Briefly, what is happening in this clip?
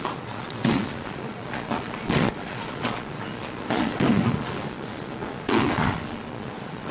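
Aikido students being thrown and landing on a mat.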